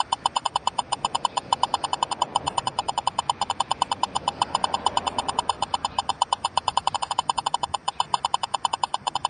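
Stalker lidar gun's audio tone sounding as a rapid, even train of high beeps while it fires at an approaching car. The gun shows an E04 error code and gets no speed or distance lock, the sign that a Laser Star laser jammer is jamming it.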